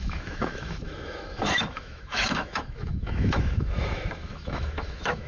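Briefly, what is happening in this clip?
Gravel bike clattering over a rough track: irregular sharp clacks and knocks from the bike and its mounts over a low rumble of tyres and wind.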